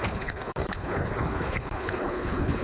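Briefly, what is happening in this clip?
Mountain bike ridden over rough ground: steady tyre noise with constant rattling clicks from the bike over bumps, and wind on the microphone.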